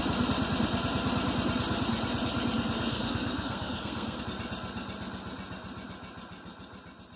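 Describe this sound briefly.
Small engine running steadily with an even, rapid firing beat.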